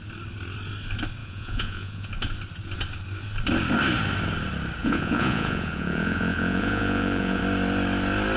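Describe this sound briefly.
Dirt bike engine heard from on board, revving up and dropping back over and over as the bike accelerates along.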